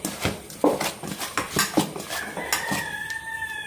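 A hand mixing moist poha-flour dough in a stainless steel bowl, with irregular knocks and scrapes of fingers against the metal. In the last second and a half, a faint drawn-out whine runs under it.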